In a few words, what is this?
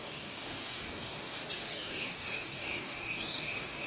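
stream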